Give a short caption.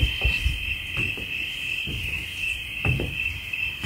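Crickets chirping in a steady, evenly pulsing evening chorus.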